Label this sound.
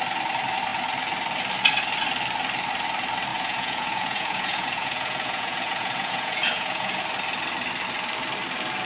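toy cookware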